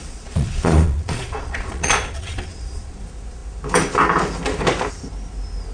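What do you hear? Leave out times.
Hard objects knocked and clinked on a painter's work table.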